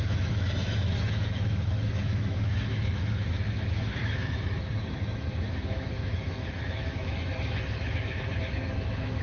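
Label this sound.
freight train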